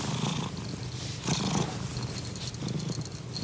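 Tabby cat purring, a low continuous purr that swells and fades several times.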